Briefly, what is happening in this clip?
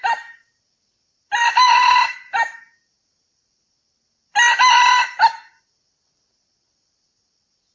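Male red junglefowl crowing repeatedly.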